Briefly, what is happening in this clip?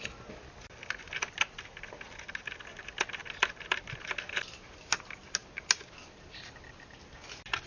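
Irregular metallic clicks, taps and knocks of a screwdriver and small steel parts on a rusted M16 lower receiver being dismantled on concrete, with loose parts clattering as they are lifted off and set down.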